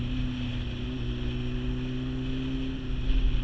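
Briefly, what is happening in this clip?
Sport motorcycle engine running under way, its pitch climbing slowly as it accelerates.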